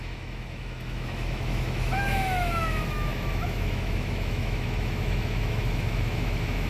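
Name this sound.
truck engine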